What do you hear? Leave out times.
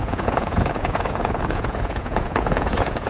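Wind rushing over the microphone and water slapping against a small boat's hull make a steady hiss, scattered with many small irregular crackles.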